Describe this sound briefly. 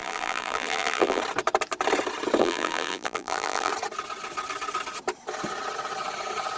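Scraping and rubbing on an old trunk's creosote-painted canvas panel.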